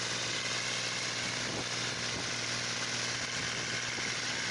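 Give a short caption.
Farm tractor engine running steadily while the tractor drives along a road, heard from on board as a constant low drone.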